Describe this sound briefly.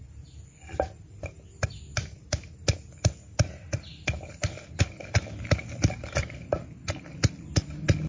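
Wooden pestle pounding chilies and garlic in a large wooden mortar.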